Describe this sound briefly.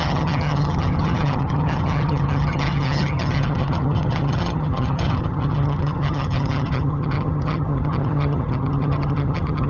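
Car interior noise while driving, picked up by a mirror-mounted dashcam's built-in microphone: steady engine and tyre rumble with fine crackle.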